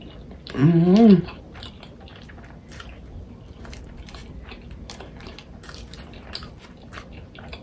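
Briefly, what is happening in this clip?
A person chewing a mouthful of chicken nugget, with many faint, irregular wet mouth clicks.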